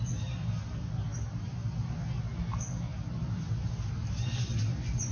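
Baby long-tailed macaque giving soft, brief high squeaks, four of them spread a second or more apart, with leaves rustling a little after four seconds in.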